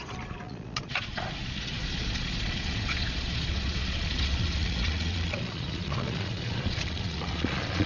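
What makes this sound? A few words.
camp stove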